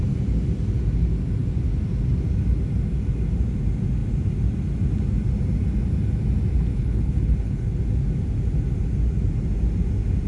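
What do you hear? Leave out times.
Steady low rumble of an airliner's engines and airflow, heard inside the passenger cabin on the approach to landing.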